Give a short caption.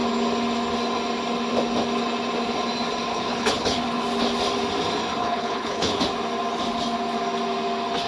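Hankai Tramway streetcar running along the track, heard from inside at the front: a steady whine from the running gear with scattered clicks of the wheels over the rails.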